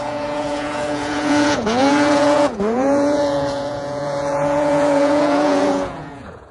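Snowmobile engine running at high revs as the sled ploughs through deep powder snow. The revs drop sharply and climb back twice, about a second apart, then the sound fades out near the end.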